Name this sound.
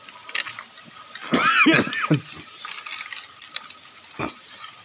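animal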